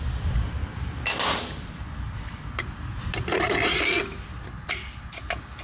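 Metal parts being handled and fitted: a sharp clink with a brief ring about a second in, a scraping rub around three and a half to four seconds, and a few light clicks.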